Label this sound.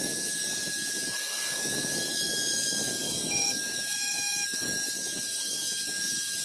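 rotary tool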